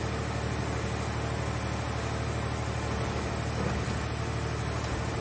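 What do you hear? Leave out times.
Hydraulic scrap-car baler at work: its hydraulic power unit hums steadily under load while the press lid folds down and crushes a car body.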